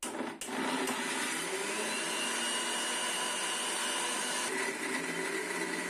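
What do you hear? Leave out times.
Electric mixer grinder motor running at full speed, its steel jar grinding a crunchy peanut paste into smooth peanut butter.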